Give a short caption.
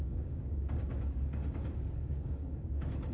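NJ Transit double-decker commuter train crossing a steel railroad drawbridge.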